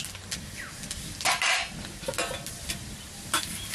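Cumin seeds sizzling in hot mustard oil in a steel kadai, with a metal ladle scraping and knocking against the pan as they are stirred.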